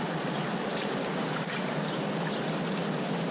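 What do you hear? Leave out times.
Seawater washing and trickling among boulders in a low-tide rock pool: a steady rush with scattered faint ticks and small splashes.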